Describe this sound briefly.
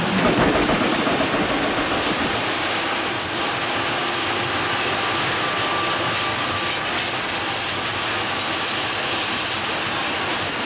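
Paris métro Sprague-Thomson train running at speed, a steady rolling noise.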